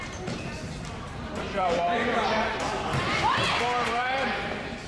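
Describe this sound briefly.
A basketball bouncing and dribbling on a gym floor, with sharp knocks echoing in a large hall.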